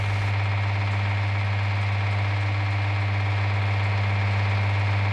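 Steady low hum of a materials-testing laboratory machine running, with a faint hiss above it; it fades out near the end.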